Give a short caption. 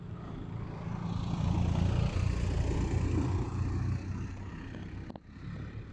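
A motor vehicle passes.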